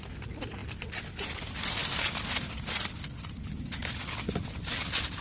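Handling sounds of a Tokai chainsaw being worked on by hand, its engine off: scattered light clicks from the bar and chain, with dry bamboo leaves crackling and rustling underneath.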